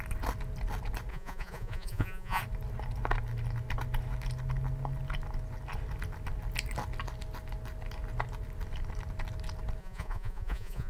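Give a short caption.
A person eating.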